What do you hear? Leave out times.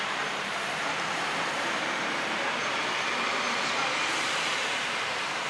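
Steady city road traffic noise from the street below.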